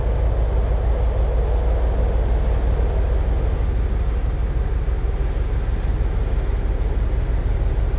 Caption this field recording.
Ship on Kiel Canal passing right to left, some birds and waves following the ship, distant train crossing a bridge, Zoom H6 recorder, MS capsule